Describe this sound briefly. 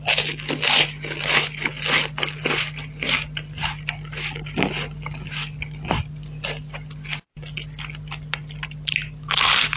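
Close-miked biting and chewing of crisp cream-filled wafer bars.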